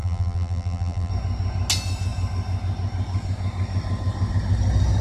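EMD GT-22CW diesel-electric locomotive pulling a passenger train away from the station, its diesel engine's low, pulsing rumble growing louder as it draws close. A high whine rises in pitch near the end, and there is a single sharp click about one and a half seconds in.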